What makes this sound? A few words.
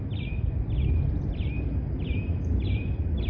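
bird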